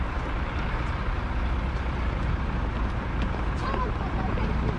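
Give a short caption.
Steady wind rumble on a head-mounted camera's microphone while cycling, over the noise of road traffic and a lorry at a junction.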